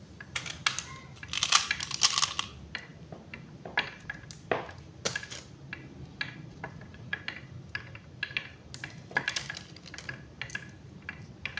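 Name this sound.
marble run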